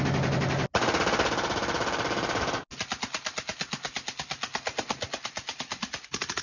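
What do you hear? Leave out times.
Fully automatic firearms firing long, rapid bursts, shot following shot, broken by several short pauses between bursts.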